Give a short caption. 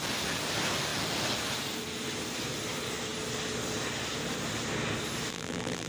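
Borewell drilling rig running: a steady machine drone under a loud continuous hiss.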